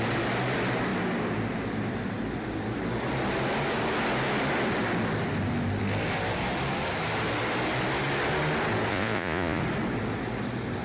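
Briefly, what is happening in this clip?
Several pit bikes racing in a group, their small engines revving hard and easing off through the corners.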